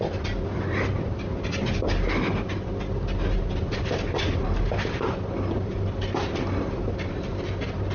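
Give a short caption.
A small curly-coated dog's claws clicking and skittering on wooden floorboards in scattered taps as it darts and spins after a laser dot.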